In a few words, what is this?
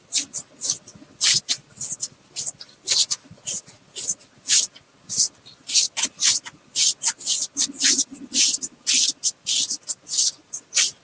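trading cards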